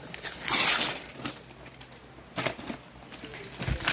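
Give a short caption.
Gift wrapping paper being torn and rustled off a box.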